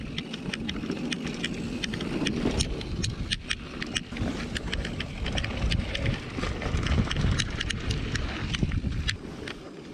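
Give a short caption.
Mountain bike riding fast down a dirt trail strewn with dry leaves: wind rushing over the camera microphone, tyres rolling over the dirt, and many sharp rattles and knocks from the bike over bumps.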